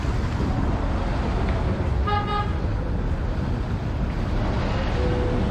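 Steady road-traffic noise with one short vehicle horn toot about two seconds in.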